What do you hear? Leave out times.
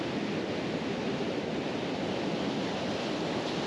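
Rough sea surf breaking along the beach, a loud steady wash of noise with wind on the microphone.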